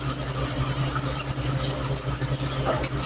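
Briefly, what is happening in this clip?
A steady low hum runs under faint, scattered clicks and rustles of fingers picking rice and rendang out of a takeaway lunch box and eating by hand.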